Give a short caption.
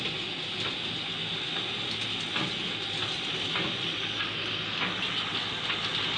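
Tractor engine running while it pulls a stone picker, with stones clattering and rattling through the machine over a steady hiss.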